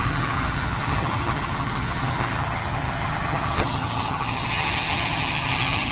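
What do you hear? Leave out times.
Diesel engines of a Swaraj 855 FE tractor and a stuck John Deere 5050D tractor running steadily, as the Swaraj pulls the mired tractor out of the mud on a tow chain.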